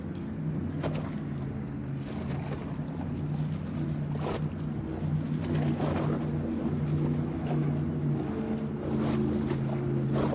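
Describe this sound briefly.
High-performance offshore powerboat engines running at speed, a steady deep drone with gusts of wind on the microphone.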